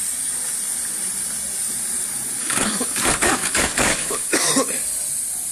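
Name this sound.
impact wrench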